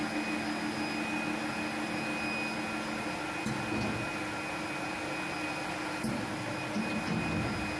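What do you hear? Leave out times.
Polar PACE automated paper-cutting line running: a steady rushing machine noise with a constant high whine and a low hum.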